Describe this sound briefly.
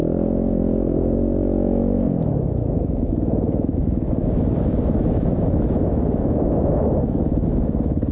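Off-road motorcycle engines revving.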